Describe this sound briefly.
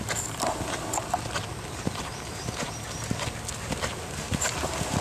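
Hoofbeats of a ridden horse on sand arena footing: soft irregular thuds and clicks.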